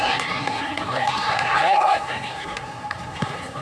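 Soccer players and spectators shouting and calling out across the field, several voices overlapping, with one loud call about two seconds in.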